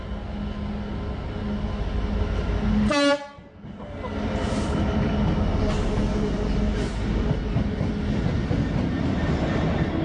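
Class 66 diesel locomotives, with EMD two-stroke V12 engines, coupled together and passing close by at speed. The engine sound builds as they approach, with a short horn blast about three seconds in. A loud rumble of engines and wheels follows, with wheel clicks over the rail joints about once a second.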